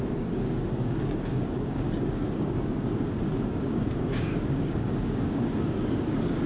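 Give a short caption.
Steady low drone of a Boeing 787-10 airliner cabin in flight: engine and airflow noise.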